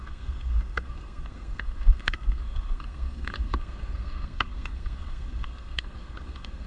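Low, muffled rumble of wind and riding heard through a helmet camera's sealed waterproof housing as a bicycle rolls along, with irregular sharp ticks scattered over it.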